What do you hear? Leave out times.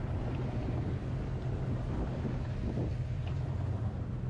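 Steady wind buffeting the microphone, with the low, even running of the tow boat's engine underneath.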